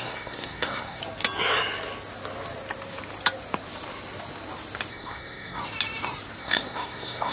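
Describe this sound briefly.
Chickens clucking on and off, over a steady high-pitched drone. Sharp metallic clinks of a ladle against stainless steel plates sound now and then.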